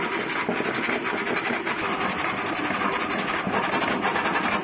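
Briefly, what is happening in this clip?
Custom CoreXY 3D printer printing PLA at up to 1000 mm/s with 40,000 mm/s² acceleration: the stepper motors and the fast-darting toolhead and gantry make a dense buzzing, whining machine noise that flickers with every rapid change of direction and swells louder in stretches as the moves change.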